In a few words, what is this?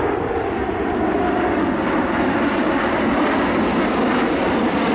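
jet aircraft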